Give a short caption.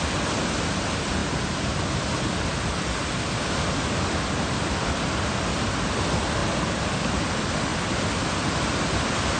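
High water on the Potomac River pouring over Dam 5 and churning in the whitewater below: a steady, even rush of falling water.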